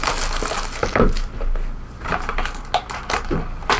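Clear plastic shrink-wrap crinkling and tearing as it is pulled off a hobby box of trading cards, with a few sharp clicks of the box being handled.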